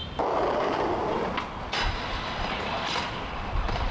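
Skateboard noise: a rough scraping rush starts about half a second in and fades, followed by several sharp clacks of the board.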